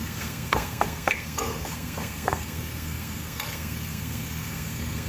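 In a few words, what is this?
frying pan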